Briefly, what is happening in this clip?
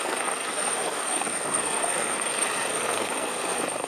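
Helicopter running close by: a steady high turbine whine over the rush of rotor wash.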